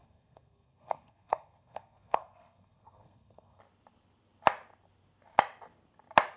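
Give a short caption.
Kitchen knife cutting raw carrots on a bamboo cutting board: sharp knocks of the blade going through the carrot onto the wood, in short irregular runs with pauses.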